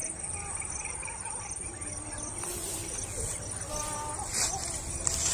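Rural outdoor ambience: faint bird calls over a low rumble of wind on the microphone, with a few brief bursts of noise in the second half.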